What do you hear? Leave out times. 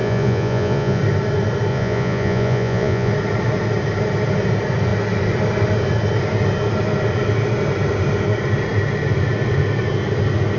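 Cabin noise of a Piper JetProp in flight: the steady drone of its Pratt & Whitney PT6A turboprop engine and propeller, mixed with airflow noise, heard from inside the cabin.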